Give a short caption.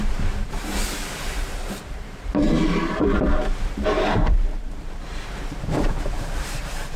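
Fabric rustling as a thick padded blanket and a sleeping bag are handled and spread out on the floor, with scattered knocks and thumps from a wooden table board being moved and set down.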